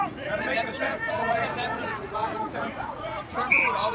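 Several voices calling out at once across a rugby pitch, players and onlookers shouting over each other with no clear words. A brief high-pitched note stands out near the end.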